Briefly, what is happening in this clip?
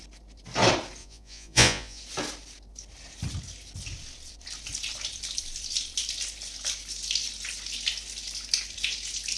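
Kitchen tap running into a sink while dishes are washed, with clinks and knocks of glasses, plastic bowls and steel pans being handled and set down.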